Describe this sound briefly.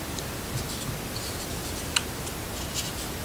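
Thin laser-cut wooden model pieces being handled.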